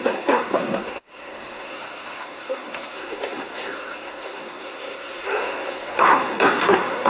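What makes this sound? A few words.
cloth wiping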